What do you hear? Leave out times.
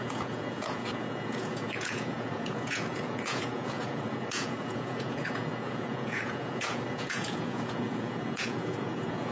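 Brown eggshells cracking as eggs are knocked against each other over a stainless steel bowl.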